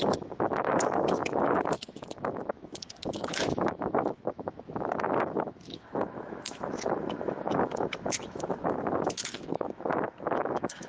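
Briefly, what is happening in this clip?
A hand splashes and scrapes through shallow water over wet sand, with irregular small clicks as glass pebbles and stones are picked up and knock together.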